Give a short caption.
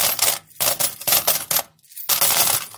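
Coins dropping and clinking together in a run of short jingling bursts, with brief gaps between them.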